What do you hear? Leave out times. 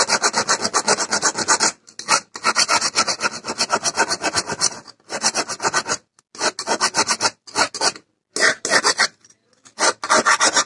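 A small hand file stroking back and forth on the steel of an old auger bit. The strokes come in quick runs with short pauses.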